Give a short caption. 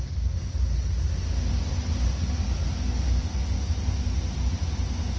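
540 cubic inch SMX V8 racing engine with a gear-driven ProCharger F4X-140 supercharger, running on methanol on an engine dyno. It holds a steady speed.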